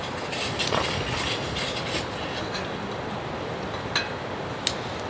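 Snow Peak high-output gas burner running under a pot of water with a steady hiss, and a few light metallic clicks of the pot and its handles, the sharpest right at the start and two more near the end.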